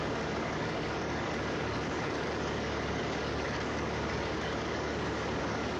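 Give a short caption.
Heavy diesel engines running steadily at close range, from a truck and skid-steer loaders, with small shifts in engine note but no pauses.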